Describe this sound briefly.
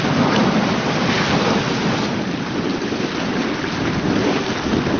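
Steady wind and sea noise over open water, with wind buffeting the microphone.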